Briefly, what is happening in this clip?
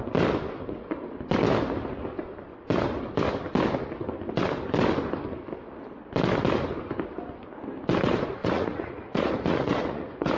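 Aerial fireworks display.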